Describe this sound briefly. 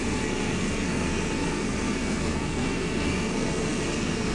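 Steady engine drone and rushing air inside a passenger airliner's cabin in flight, with a few faint, steady whining tones over it.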